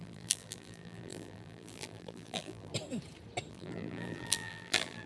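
Scissors snipping leafy vine stems: a string of sharp clicks, the loudest about half a second in and near the end, over leaves rustling as the stems are handled.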